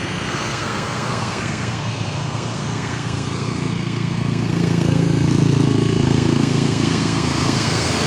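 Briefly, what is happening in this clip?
Motor vehicle engines passing one after another.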